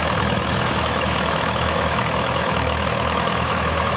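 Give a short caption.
Vintage tractor engine running steadily at an even, low pitch.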